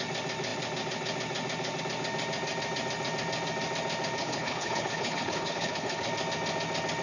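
Brother Innovis XV sewing and embroidery machine sewing a straight stitch at a steady speed: an even motor hum with a rapid, regular ticking of the needle strokes. Nice and quiet.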